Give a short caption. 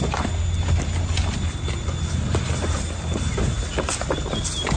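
A crew pushing a heavy hardwood log up wooden skid poles onto a truck: scattered knocks and scrapes of wood on wood, with short calls and grunts from the men.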